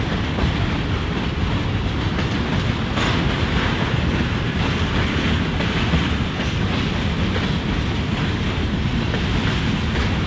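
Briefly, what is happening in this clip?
Freight cars (tank cars and covered hoppers) rolling past over a grade crossing: a steady low rumble with wheels clicking over the rail joints and crossing.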